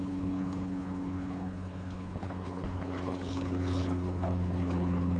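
A hooked small ghost carp splashing at the surface about three and a half seconds in, a brief splash over a steady low hum. Two sharp clicks come just before the splash.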